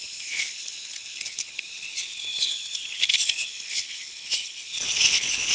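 Laguna Revo 24/36 wood lathe starting up with a large rough wooden blank mounted: a faint high hiss with thin whistling tones, then a louder rushing noise from about four and a half seconds in as the blank spins up.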